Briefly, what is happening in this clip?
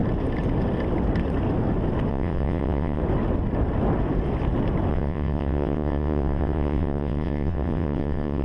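Wind buffeting an action camera's microphone over the rumble of mountain bike tyres rolling fast along a dirt and leaf-covered woodland trail, with scattered light rattles from the bike.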